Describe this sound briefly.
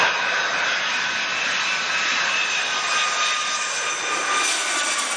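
Twin-engine jet airliners on final approach passing close overhead: a steady engine roar.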